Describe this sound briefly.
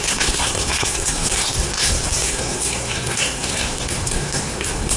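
Boiled eggs crackling and spitting as they fry in hot mustard oil in a steel pan, with a metal spoon clinking as they are turned.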